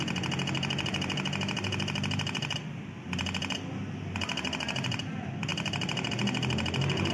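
Rapid, even clicking of an interrupter (flasher-type) relay switching on and off in a scooter's DIY rapid-backfire circuit, with the carbureted scooter's engine running underneath. The clicking pauses briefly about two and a half seconds in.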